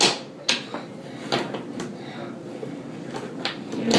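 Toy train cars and a plastic toy car knocking and clacking against each other and the train table as a toddler pushes them about. There is a cluster of loud knocks at the very start, then single knocks every second or so.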